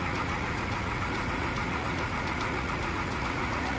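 A 1998 Wellcraft Eclipse's carbureted inboard marine engine idling steadily, heard close up with the engine hatch open, with a light ticking over the even running.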